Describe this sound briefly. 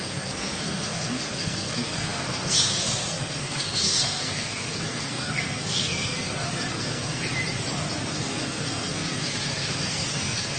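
Forest ambience: a steady chorus of insects with a fast pulsing high trill, with scattered short bird chirps.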